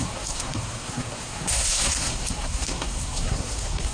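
PIAA silicone wiper blades sweeping across a wet windshield: a swish of blade on glass with a louder pass a little before halfway through, over a low rumble.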